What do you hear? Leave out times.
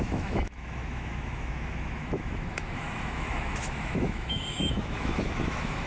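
Road and engine noise of a moving car heard from inside, a steady low rumble with tyre and wind hiss.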